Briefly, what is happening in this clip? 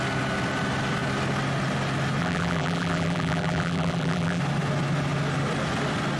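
Toyota Land Cruiser HDJ80's 4.2-litre straight-six turbo-diesel engine running steadily, its pitch creeping slowly up.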